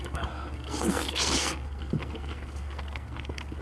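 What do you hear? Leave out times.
Several people eating seafood ramen: chewing, with many small clicks of chopsticks on metal plates and a few louder noodle slurps.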